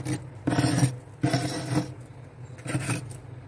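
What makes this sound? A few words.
frost scraping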